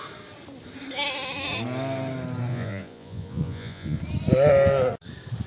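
Sheep bleating in a flock of ewes and lambs: a long, wavering bleat about a second in, and a louder, shorter one near the end.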